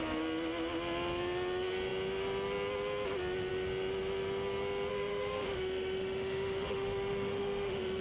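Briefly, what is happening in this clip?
Onboard sound of a Stohr WF-1 sports racer's engine at racing speed, its pitch falling and rising several times as the driver brakes and accelerates around the track.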